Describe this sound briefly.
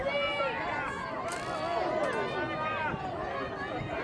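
Track-meet spectators shouting and cheering, many voices overlapping at once.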